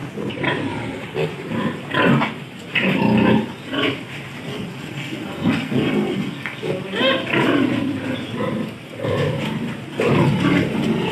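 A pen of young piglets calling in short, irregular grunts and squeals, often overlapping.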